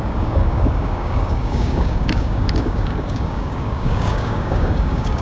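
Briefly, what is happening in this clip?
Steady low rumble of road traffic on the bridge, with a few faint clicks.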